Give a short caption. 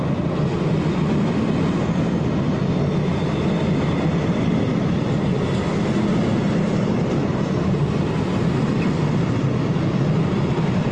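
Freight train of bogie tank wagons rolling past at close range: a steady, unbroken rumble of wheels running on the rails.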